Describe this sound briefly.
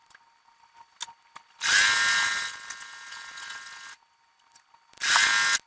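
Electric sewing machine stitching in a string of short runs with a high whine, sped up, about eight starts and stops with a faint hum between them.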